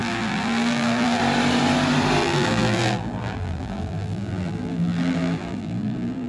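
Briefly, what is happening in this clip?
Mud-racing trucks' engines revving hard as they launch and race through dirt and mud, the pitch climbing and falling with the throttle.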